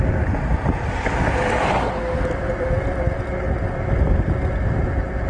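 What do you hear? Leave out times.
Bicycle ride heard from a bike-mounted camera: a steady low wind rumble on the microphone.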